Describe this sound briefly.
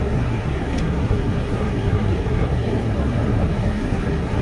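Steady drone of a John Deere 9620R tractor engine under load, driving the grain cart's unload auger at half speed to unload barley, heard from inside the cab.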